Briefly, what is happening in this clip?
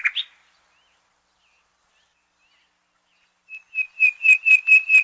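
A bird chirping in three short phrases of quick, evenly repeated high notes.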